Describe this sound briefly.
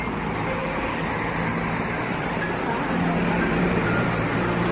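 Steady street traffic noise: an even rush of cars going by on the road.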